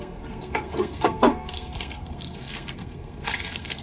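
A few light clicks and taps of a small metal sewing-machine needle plate being handled, with a brief rustle a little past the middle.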